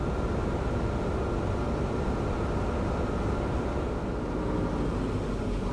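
Semi truck cruising at highway speed, heard inside the cab: a steady low rumble of engine and road noise.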